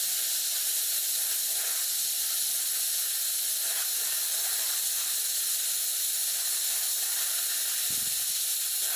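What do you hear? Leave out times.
ToolMania Cut-60 air plasma cutter cutting through 11 mm steel at 50 amps with about 5 bar of air: the arc and air jet make a steady, loud hiss. A few brief low thumps come at intervals.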